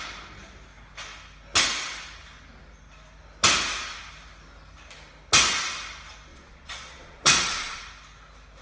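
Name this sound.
barbell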